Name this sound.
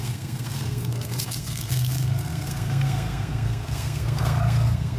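hum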